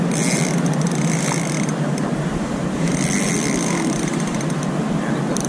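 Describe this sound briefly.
Spinning reel ratcheting in about five short bursts while a hooked trout pulls against the bent rod.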